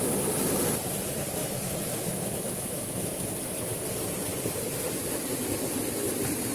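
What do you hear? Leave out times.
Small waterfall pouring into a rock pool.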